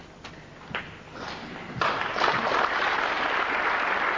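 A few sharp clicks of snooker balls, then audience applause swelling up about two seconds in and running on loud and steady.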